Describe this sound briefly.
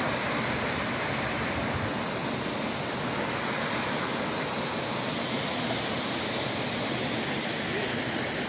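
Triberg Waterfalls cascading down over rocks: a steady, even rush of falling water.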